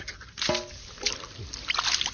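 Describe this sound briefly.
Hands groping through shallow mud and water, making irregular squelches, slops and small splashes.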